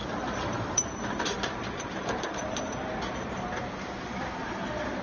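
Bottle labeling machine line running: a steady machine noise with irregular clicks and clinks as the glass bottles knock along the conveyor, busiest in the first few seconds.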